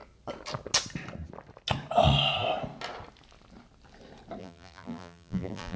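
A man drinking beer from a glass mug, followed about two seconds in by a knock and a loud, breathy "ahh" of satisfaction lasting about a second. Near the end, soft irregular mouth clicks of biting into and chewing a taco.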